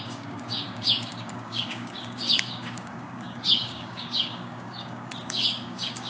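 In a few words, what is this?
sparrow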